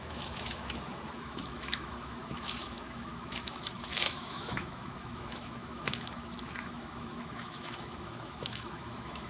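Scattered light scuffs and taps of sneaker soles on a porch floor over a steady low outdoor hum, the two strongest taps about four and five and a half seconds in.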